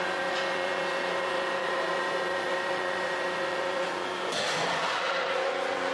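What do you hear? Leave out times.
Mat thermoforming machine running with a steady hum of several tones from its motors and drives.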